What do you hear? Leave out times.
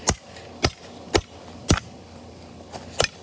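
A hammer striking a toy car.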